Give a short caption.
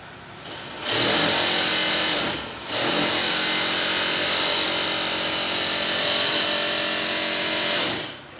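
Woven sack bag making machine's sewing head stitching red woven polypropylene fabric.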